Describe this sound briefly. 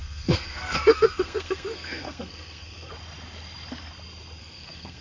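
Night insects trilling at one steady high pitch over a low rumble.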